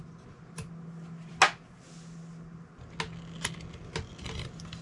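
Scattered sharp clicks and taps of small plastic gear being handled, the loudest about one and a half seconds in and a quick cluster in the second half, over a faint steady hum.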